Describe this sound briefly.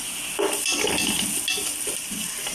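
Wooden spatula stirring and scraping browned onions and ginger-garlic paste frying in oil in a metal pot, with a sizzle and irregular knocks of the spatula against the pot.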